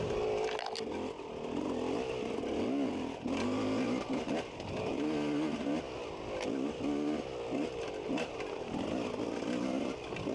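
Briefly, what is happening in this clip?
Off-road racing dirt bike engine ridden hard.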